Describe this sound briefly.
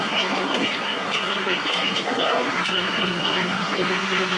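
Birds calling outdoors: a busy chatter of many short, high chirps with a few sharp ticks over a steady background hiss.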